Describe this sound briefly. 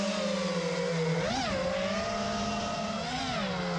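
FPV freestyle quadcopter's four brushless motors (Brotherhobby R6 2306) whining under spinning props.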